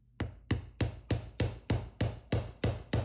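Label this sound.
hammer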